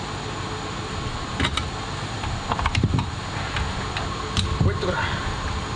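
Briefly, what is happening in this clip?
Steady rushing airflow of a solder fume-extractor fan running throughout.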